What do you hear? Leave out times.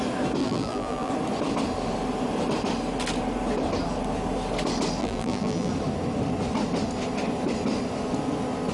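Passenger train running along the line, heard from inside the carriage.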